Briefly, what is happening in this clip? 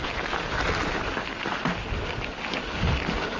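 Giant Revel mountain bike rolling over a stony trail.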